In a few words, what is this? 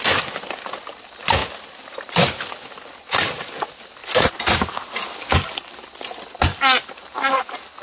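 knocking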